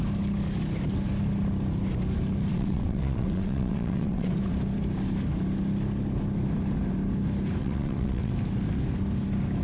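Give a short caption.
Strong wind buffeting the microphone while choppy sea waves wash and splash against a fishing kayak's hull.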